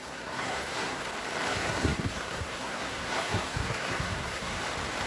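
Heavy rain and rushing floodwater making a steady hiss, with gusts of wind buffeting the microphone from about one and a half seconds in.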